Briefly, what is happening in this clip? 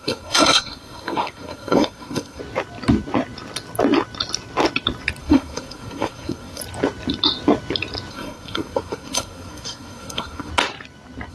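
Close-up eating sounds: irregular crunching bites and chewing of a dry, crumbly gray slab, with sharp wet mouth clicks in between and a few louder crunches.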